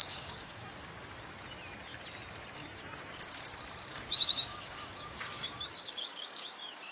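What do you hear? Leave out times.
Several songbirds singing at once: high chirps and whistles over and over.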